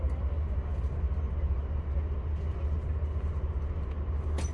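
Via Rail passenger train running along the track, heard from inside a coach as a steady, deep rumble with a sharp click near the end.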